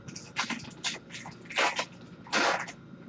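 Hockey card packs being torn open and handled: wrappers crinkling and cards sliding against each other in a string of short rustles, with two longer, louder swishes near the middle.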